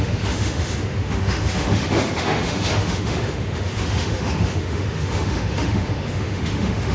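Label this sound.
freight train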